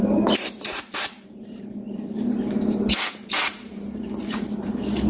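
Aerosol spray can hissing: one spray at the start, then several short, sharp bursts.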